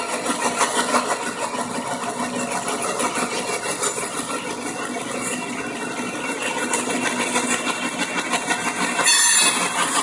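Freight train rolling past close by: a Norfolk Southern diesel locomotive and then freight cars clattering over the rails, with a brief high-pitched wheel squeal about nine seconds in.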